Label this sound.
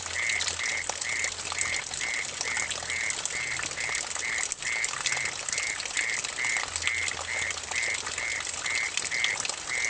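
mole cricket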